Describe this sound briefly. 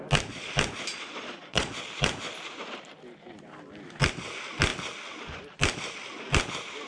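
Handgun shots fired rapidly in a practical shooting stage.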